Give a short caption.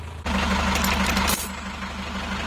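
Narrowboat's inboard diesel engine running steadily.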